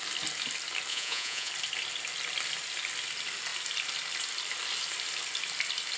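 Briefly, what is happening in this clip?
Marinated chicken drumsticks and slit green chillies sizzling in shallow hot oil in a frying pan as more drumsticks are laid in one after another. A steady crackle full of small spattering pops.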